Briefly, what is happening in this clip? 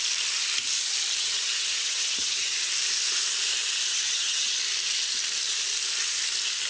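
Flour-dredged chicken thighs sizzling steadily in hot oil in an Instant Pot's stainless inner pot on sauté, with a few light clicks of metal tongs as the pieces are turned.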